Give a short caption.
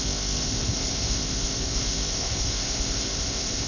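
Food sizzling steadily in a hot soup pot.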